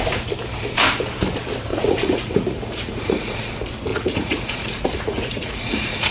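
Puppies and an adult dog moving about on a hard floor: scattered light taps of paws and claws, with one sharper knock about half a second in.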